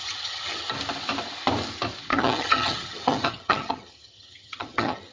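Tomatoes and green chillies in milk and water sizzling in a non-stick kadai while a wooden spatula stirs them, with irregular scraping strokes against the pan. The sizzle is a steady hiss at first, and the stirring strokes come unevenly from about two seconds in.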